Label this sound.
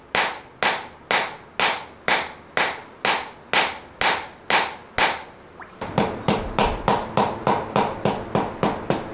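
hammer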